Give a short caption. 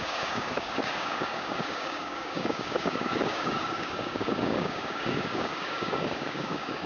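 Boeing 787's jet engines in reverse thrust during the landing rollout.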